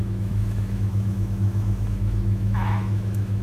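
Steady low electrical hum, with a short faint sound about two and a half seconds in.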